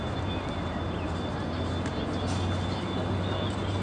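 A steady low hum of a motor running, over faint outdoor background noise.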